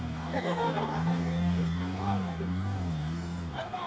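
Off-road vehicle engine running steadily, its revs drifting gently up and down, with voices talking in the background.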